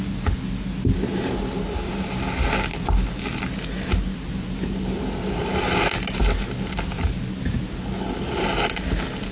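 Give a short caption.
A knife blade slicing through kinetic sand: soft, crumbly scraping as it cuts a series of lines, broken by scattered short, sharp clicks.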